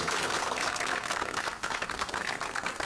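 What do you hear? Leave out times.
Audience applauding, many hands clapping together.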